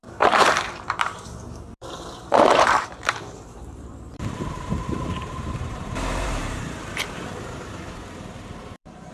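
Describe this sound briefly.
A car tyre rolling over small objects and crushing them: several separate runs of sharp cracks and crunches.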